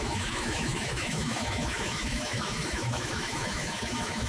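CNC sawjet gantry traversing along its Y axis under manual jog, its axis drives giving a steady, even, hiss-like whir.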